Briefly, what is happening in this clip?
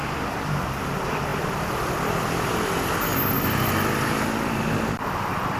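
Road traffic noise: cars running nearby.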